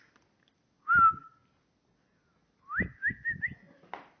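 A person whistling to call a puppy: one short whistle about a second in, then a run of four quick whistled notes about three seconds in. A last finger snap comes at the very start and a sharp click near the end.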